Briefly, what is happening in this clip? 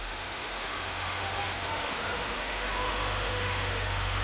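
Steady drone of a motor running, its pitch wavering slightly up and down.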